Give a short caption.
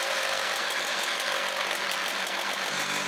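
Two-stroke engine of a homemade toy tractor running on a test drive, holding a steady pitch and not revving out: it is making almost no power, which the builder puts down to an exhaust pipe made too short.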